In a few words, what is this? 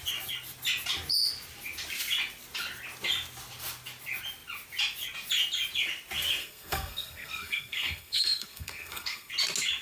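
pencil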